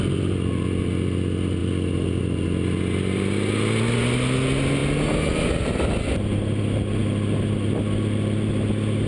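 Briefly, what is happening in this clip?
Honda GL1500 F6C Valkyrie's flat-six engine running under way. Its pitch climbs several times as the throttle opens and falls back as it slows.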